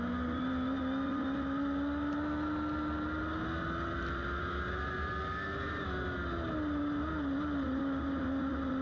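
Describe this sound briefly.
Modlite dirt-track race car's engine heard from inside the cockpit, running at moderate revs, its pitch rising and falling gently several times over a low rumble.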